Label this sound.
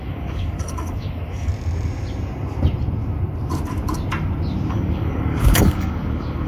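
goldfinch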